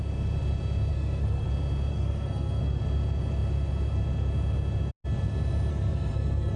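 Helicopter cabin noise: engine and rotor running steadily, a constant low rumble with a steady high whine over it. The sound cuts out for a split second about five seconds in.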